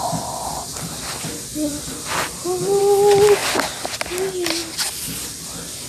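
A child's voice humming softly in a few short, fairly steady notes, the longest about a second, with a sharp click just before the middle of the humming ends.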